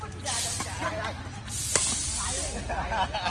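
Outdoor badminton rally: a racket strikes the shuttlecock sharply a little over one and a half seconds in, with a lighter hit about half a second in, and shoes scrape on the paved court between the hits. Players' voices join in during the second half.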